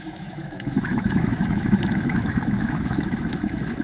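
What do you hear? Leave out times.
Scuba breathing through a regulator underwater: a short hiss on each inhale.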